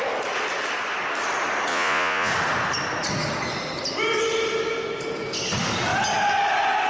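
Spectators in a large sports hall cheering and shouting through a volleyball rally, with loud held calls (one falling at the start, one held level about halfway through) and occasional ball thuds.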